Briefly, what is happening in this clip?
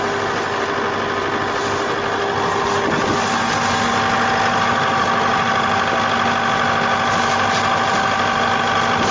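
Kubota ER470 combine harvester running steadily while its header takes in typhoon-flattened rice.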